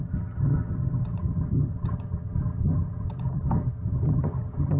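Scattered clicks and light knocks of a computer mouse and keyboard, a few isolated ones spread over several seconds, the clearest about three seconds in, over a low steady hum.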